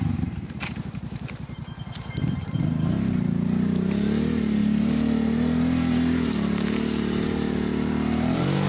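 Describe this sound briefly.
Off-road vehicle engine running close by and revving under load.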